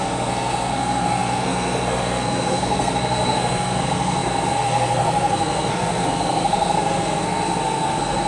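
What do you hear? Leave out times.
Plastic filament extrusion line running: a steady machine hum from its electric drive motors, with a constant high whine on top.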